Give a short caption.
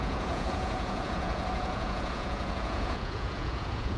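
Steady motorway traffic noise of vehicles and lorry engines passing on the autobahn.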